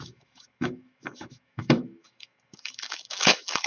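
Cardboard Upper Deck hockey trading cards being handled: a few sharp snaps and flicks as cards are set down and slid against one another, then a quick flurry of rustling card-flicks about three seconds in as the pack is thumbed through.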